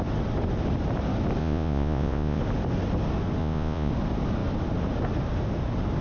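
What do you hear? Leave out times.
Steady low rumble of a car driving on the road: tyre and wind noise, unchanging throughout.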